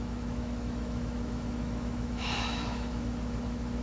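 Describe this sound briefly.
A steady low electrical hum.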